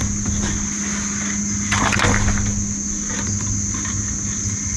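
Steady high-pitched insect chorus, with a few light clicks and knocks about two seconds in.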